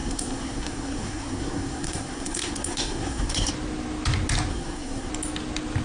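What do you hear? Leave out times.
Computer keyboard being typed on in scattered, irregular keystrokes, over a steady low hum.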